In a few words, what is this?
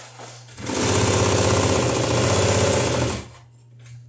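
sewing machine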